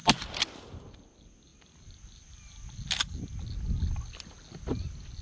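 Water sloshing and splashing in shallow marsh water, with several sharp knocks scattered through it and a steady high-pitched tone in the background.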